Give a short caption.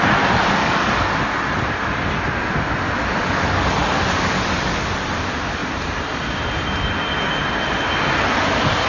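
Road traffic on a city street: a steady hum of cars, swelling as vehicles pass by.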